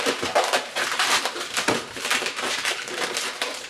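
Inflated black 260 latex balloons squeaking and rubbing against each other and against the hands as they are twisted into pinch twists: an irregular run of short squeaks and creaks.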